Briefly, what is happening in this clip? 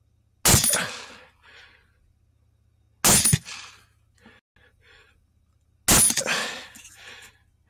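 Four loud rifle shots fired at running feral hogs.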